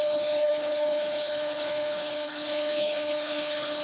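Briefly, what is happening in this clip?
CNC router spindle running with a steady high whine while its bit cuts into a wooden panel, with a continuous cutting hiss that swells and eases as the bit moves through the wood.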